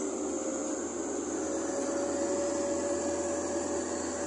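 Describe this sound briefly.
Steady road and engine noise of a car driving along a road, heard from inside the vehicle, with a faint whine that wavers slightly in pitch. Steady high-pitched tones run over it.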